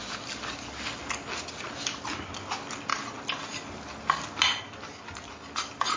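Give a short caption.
Spoons scraping and clinking against bowls as two people scoop up the last of their bibimbap, many short irregular scrapes and taps.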